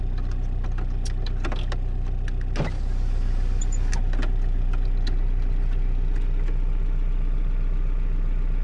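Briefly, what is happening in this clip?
Car engine idling with a steady low hum.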